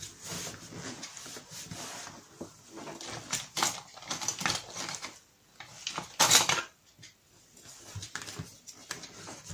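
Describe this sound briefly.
Paper and kraft card handled, slid and rubbed on a desk: scattered rustles, light taps and rubbing.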